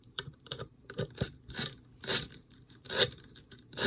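Freshly greased airsoft gearbox gears (a 16:1 gear set) being spun by hand in the open metal gearbox shell: a string of short scraping whirrs, about one every half second to second, as the grease is worked into the teeth.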